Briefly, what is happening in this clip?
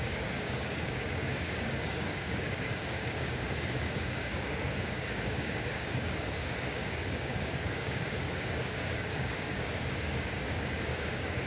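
Steady rushing of flowing water, an even hiss that holds the same level throughout.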